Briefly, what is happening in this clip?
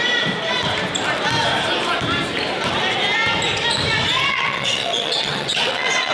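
Basketball being dribbled on a hardwood gym floor amid the chatter of a crowd of voices.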